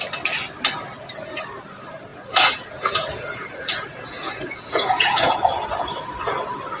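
Small clinks and taps of a steel spoon and steel tumbler against each other, with faint water dripping and trickling as freshly made chhena is rinsed in a cloth over a strainer. One sharper clink about two and a half seconds in, and a short soft wash of trickling a little after five seconds.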